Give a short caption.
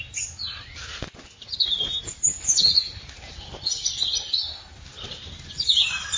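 Small birds chirping.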